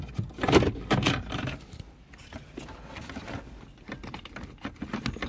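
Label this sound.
handling noise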